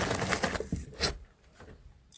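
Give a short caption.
Snack wrapper being torn open and crinkled by hand, in two spells of rustling.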